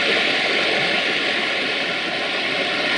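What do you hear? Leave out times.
Steady rushing of a shallow mountain river flowing over gravel riffles, with a faint steady hum beneath it.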